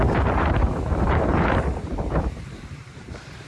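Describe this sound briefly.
Gusty wind buffeting the microphone, rising and falling.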